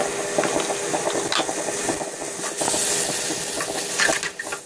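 Marinated chicken pieces sizzling steadily in hot oil in a metal frying pan, with a spatula scraping and clicking against the pan as they are stirred.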